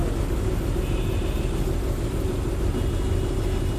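Bus engine and road rumble heard from inside a moving bus: a steady low drone.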